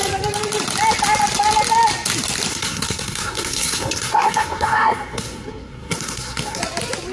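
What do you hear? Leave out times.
Airsoft guns firing in rapid strings of sharp clicks, with players' voices calling out over them.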